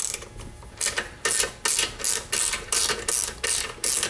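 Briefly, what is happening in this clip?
Ratchet wrench clicking in long runs of quick strokes as it backs out the bolts holding the blower housing on a Briggs & Stratton lawn mower engine.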